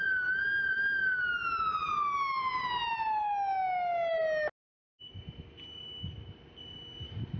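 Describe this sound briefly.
A siren winding up fast, holding its pitch with a slight wobble.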